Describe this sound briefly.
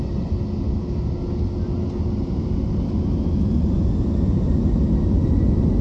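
Boeing 767-300ER engines heard from inside the cabin.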